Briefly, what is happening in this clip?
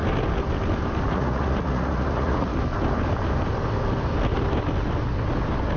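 Fat bike riding fast on a dirt forest track: a steady rumble from the wide tyres rolling over the ground, with wind buffeting the microphone.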